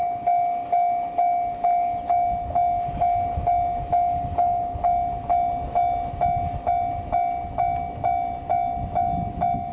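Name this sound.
level crossing bell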